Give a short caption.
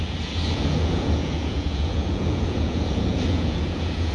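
Berlin U-Bahn A3L71 small-profile train approaching through the tunnel and running into the station, its rumble growing steadily louder.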